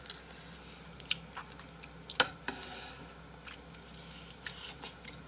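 Chewing and wet mouth sounds of people eating agujjim, spicy braised monkfish, with scattered short sharp clicks, the loudest about two seconds in.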